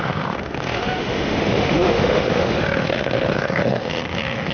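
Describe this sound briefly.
Southern elephant seals calling: a young seal's long, harsh, hoarse cry.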